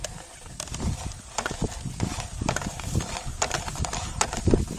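Hand-cranked homemade reel turning as electric fence polywire winds onto it: a run of irregular clicks and knocks over a low handling rumble.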